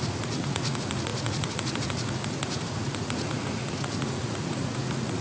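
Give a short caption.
Steady low hum and hiss of room background noise.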